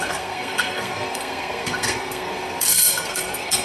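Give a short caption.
Steel clutch plates and friction discs of a Powerglide clutch pack clinking as they are stacked by hand into the clutch drum.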